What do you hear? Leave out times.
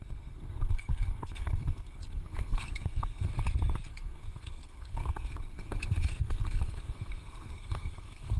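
Mountain bike descending a rough dirt trail at speed, heard from a camera carried by the rider: wind rumbling on the microphone, tyre noise, and the bike's chain, frame and suspension rattling and knocking over bumps.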